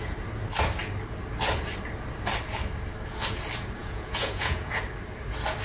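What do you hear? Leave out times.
Kitchen knife cutting long green peppers on a cutting board.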